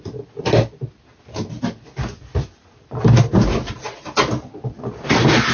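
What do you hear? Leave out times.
Cardboard box being opened and unpacked by hand: scattered scraping and rustling of the flaps, with four sharp knocks spread through.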